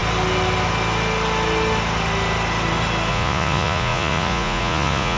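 John Deere 317 garden tractor's Kohler KT17 twin-cylinder engine idling steadily.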